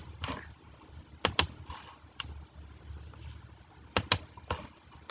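About a dozen sharp computer clicks, several in quick pairs, in three bunches, as the presentation slides are changed.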